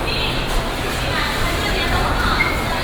In the station platform, From the station platform to the station hall